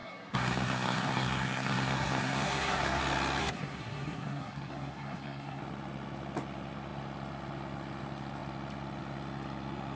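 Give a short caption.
Diesel tractor engines running steadily under heavy load, hauling fully loaded sugarcane trolleys past.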